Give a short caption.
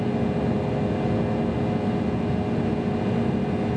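Steady cabin noise inside an Embraer E175 in flight: the rush of air and the hum of its GE CF34-8E turbofan engines, with several steady whining tones over it.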